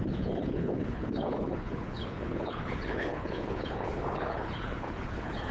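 Street ambience: a steady low rumble of traffic, with a small bird chirping repeatedly in short high notes, about one every half second. A single sharp click sounds about a second in.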